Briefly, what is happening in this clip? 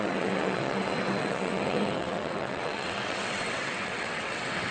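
Bombardier Dash 8 Q400's twin turboprop engines running at taxi power.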